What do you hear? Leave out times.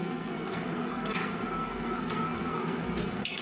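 Chicken-feet gravy cooking in a metal kadai on a gas stove with a steady sizzle, while a metal ladle stirs and scoops, clinking and scraping against the pan and pressure cooker about a dozen times.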